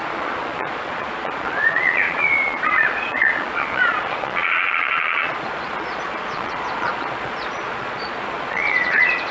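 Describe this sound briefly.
Wild birds calling.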